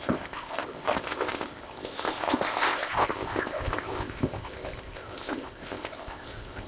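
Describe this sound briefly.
Hooked carp thrashing and splashing at the surface close to the bank as it is played toward a landing net.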